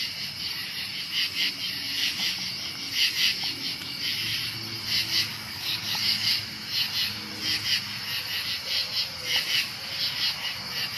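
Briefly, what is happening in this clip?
Night-time chorus of crickets and other insects chirping in a steady, fast pulsing trill.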